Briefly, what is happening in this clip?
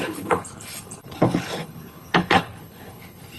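Metal speed square and pine boards being handled on a wooden workbench: scattered short wooden knocks and metallic clinks at irregular intervals, with quieter spells between.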